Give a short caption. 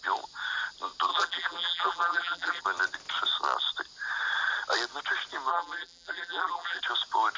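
Continuous speech with a thin, band-limited sound like a radio broadcast.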